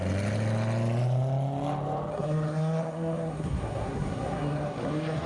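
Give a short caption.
BMW E92 M3's V8 engine revving repeatedly, its note swooping up and down.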